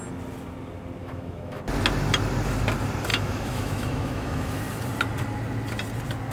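Clicks and taps of small metal egg-bread molds on a griddle as they are brushed with oil: a handful of sharp clicks over a steady low rumble. A short descending chime fades out at the very start.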